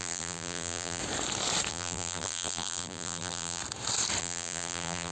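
Dry fallen leaves and pine needles rustling and crunching as a person moves through the forest litter, in a few short bursts, loudest about two and a half seconds in and again about four seconds in.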